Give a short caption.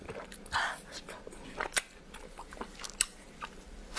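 Close-miked chewing of a piece of braised intestine dipped in chili sauce.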